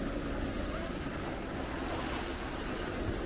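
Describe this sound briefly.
Ocean surf breaking and washing up the sand in a steady rush, with wind buffeting the microphone in a low, uneven rumble.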